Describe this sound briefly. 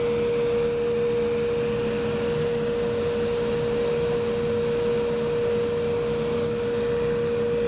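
Woodshop machine motor running with a steady whine and noise.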